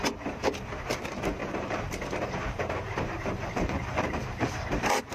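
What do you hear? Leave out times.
Heavy rain hitting the roof and windscreen of a car, heard from inside the cabin.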